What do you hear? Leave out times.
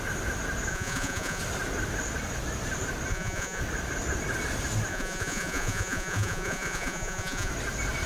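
Forest ambience of insects buzzing.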